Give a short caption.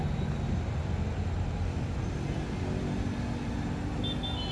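Steady road-traffic rumble with several short vehicle horn toots sounding over it.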